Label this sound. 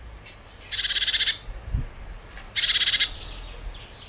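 songbird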